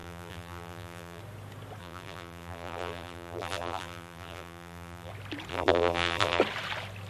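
Water splashing in the river shallows in short bursts, the biggest and loudest about five to six seconds in, over a steady low hum.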